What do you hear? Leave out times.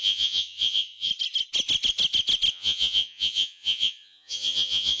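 Recorded kingfisher call.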